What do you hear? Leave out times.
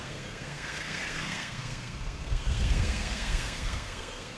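Cars driving by on a city street, one passing close to the microphone.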